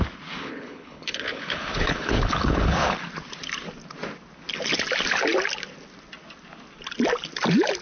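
A hand splashing in shallow lake water at the rocky shore: several irregular splashes, then a couple of short plops near the end.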